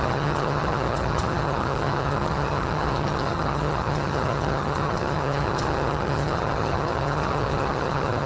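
Steady rain falling, an even hiss with scattered sharp drop ticks.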